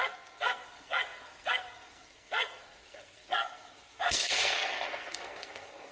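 Finnish spitz tree-barking: six sharp, pitched barks at a bird up in the trees. About four seconds in comes a single loud gunshot that echoes away through the forest for a couple of seconds.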